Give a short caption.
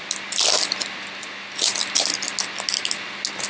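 Foil trading-card pack wrapper crinkling and tearing open, with cards sliding out: a dense run of sharp crackles and rustles.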